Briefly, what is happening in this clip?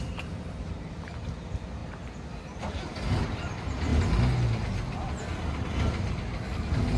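A diesel bus engine running nearby.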